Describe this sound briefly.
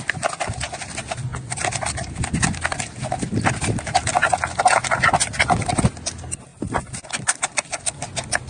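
Wooden pestle pounding in a clay mortar, quick runs of knocks, with a metal spoon scraping and turning the ingredients of a green papaya salad (bok lhong). The knocking comes in two stretches with a quieter lull between them.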